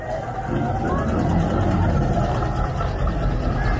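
Steam traction engine passing close by, a low steady rumble from its engine and iron-rimmed wheels on the road that grows louder about a second in.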